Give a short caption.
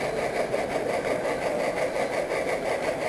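Model train rolling steadily along the layout track, a continuous rumble of small wheels on rail and the running gear of the train carrying the camera.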